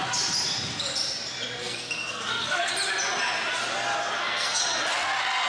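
Basketball game in a gym: a ball being dribbled and brief high-pitched squeaks of sneakers on the hardwood as players run the floor, over the hum of voices in the crowd.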